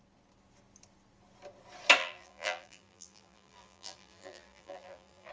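Hands handling wiring and a cable fitting inside a dental air compressor's sheet-metal control box: small clicks, clacks and rubbing that start about a second in, the loudest clack a little under two seconds in.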